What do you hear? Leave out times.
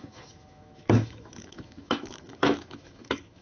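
Light knocks and clicks of a small metal engine carburetor being handled and set against the bench as its float-bowl bolt is unscrewed by hand. There are about half a dozen.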